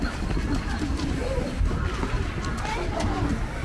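A dove cooing, with people's voices in the background and a steady low rumble.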